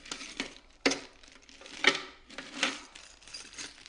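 Small hardware handled in and around a plastic enclosure: bagged metal pieces clinking and plastic parts clacking, with bag rustling. Three sharp clacks stand out, about one, two and three seconds in.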